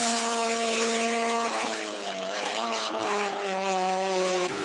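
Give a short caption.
Several hill-climb race car engines heard one after another, each running at high revs, climbing in pitch through the gears and dropping sharply on lift-off and downshifts.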